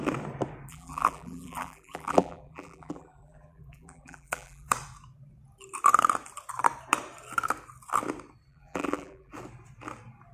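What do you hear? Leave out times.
Hard ice cube sticks being bitten and chewed, a long run of sharp, irregular crunches.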